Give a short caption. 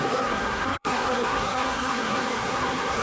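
A swarm of honeybees buzzing, a dense continuous drone of many wings around the clustered swarm.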